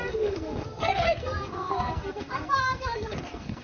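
Children's voices calling and chattering, with high-pitched calls that rise and fall in pitch.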